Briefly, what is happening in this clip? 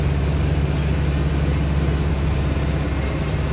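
Engine and road noise of a moving road vehicle, heard from inside the cab: a steady low drone with tyre hiss.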